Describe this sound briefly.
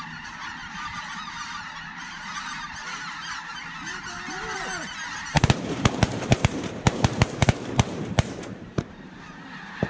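A large flock of snow geese calling, a dense high-pitched chatter of many birds at once.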